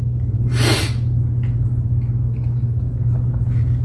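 A man takes one short, sharp breath about a second in, over a steady low hum.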